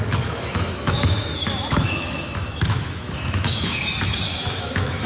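Basketballs dribbled on a hardwood gym floor, thudding about twice a second with the echo of a large hall, mixed with short high sneaker squeaks.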